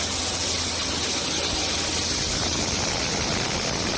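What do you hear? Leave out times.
Steady running noise of a tomato-paste canning line.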